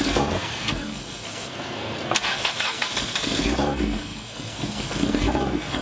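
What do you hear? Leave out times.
A 1994 Subaru Legacy's flat-four engine cranking on the starter while aerosol starting fluid is sprayed into the intake, firing in rough surges, a first start after four years of sitting.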